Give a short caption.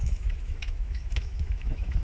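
Underwater sound through a camera's waterproof housing while the diver swims: a low, muffled rumble of water moving past that swells and fades, with scattered clicks and crackles.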